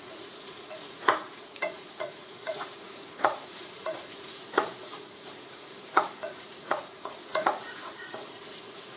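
A spatula stirring and knocking against a nonstick pot as scrambled egg and onion fry in oil on high heat. A steady sizzle runs under sharp, irregular knocks of the spatula on the pot, about one a second.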